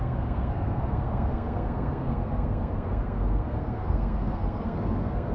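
Steady, even low rumble of city background noise with a faint hum underneath and no distinct events.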